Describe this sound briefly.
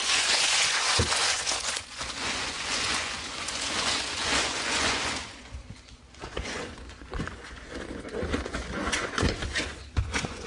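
Crinkling and tearing of trading-card packaging: a Topps jumbo box's cardboard is torn open and its foil card packs rustle and crackle as they are handled.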